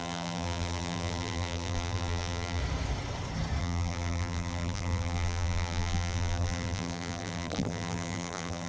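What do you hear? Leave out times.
Mercedes SL400's turbocharged V6 idling steadily, a low rumble.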